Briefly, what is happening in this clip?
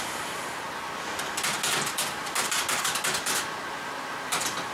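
Keys of a 1915 Underwood No. 5 manual typewriter being struck, the typebars clacking in irregular runs.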